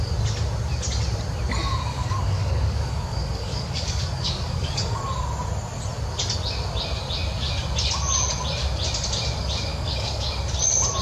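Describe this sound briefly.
Birds and insects.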